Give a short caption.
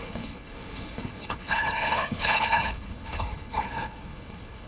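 Steel hand tools clinking as a large socket and extension are handled on a motorcycle's rear pulley nut: a run of light metallic clinks with a short ringing tone.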